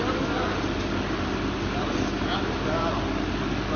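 Steady low hum of an indoor sports hall with faint voices in the background, and a couple of sharp clicks from a table tennis ball, about a second apart.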